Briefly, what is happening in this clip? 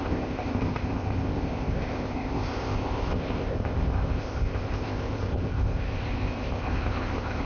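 Santa Cruz Bronson C mountain bike riding down a dirt trail: steady tyre and bike noise with wind on the microphone.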